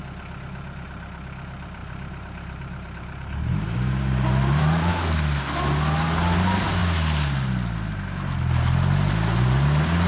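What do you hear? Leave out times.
Off-road 4x4's engine revving hard up and down again and again as its mud tyres churn through a deep mud rut, throwing mud.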